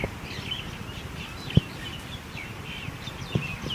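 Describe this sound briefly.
Small birds chirping and calling, with many short high chirps and quick sweeping notes throughout.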